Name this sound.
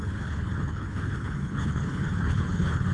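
fire engine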